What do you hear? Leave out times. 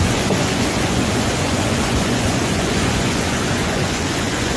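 Steady rushing hiss of falling water from the pool's rock waterfall and fountain jet.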